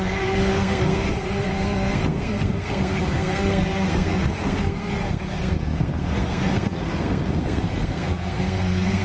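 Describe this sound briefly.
Cheerson CX-20 quadcopter's four brushless motors and propellers buzzing, heard close up from the drone itself.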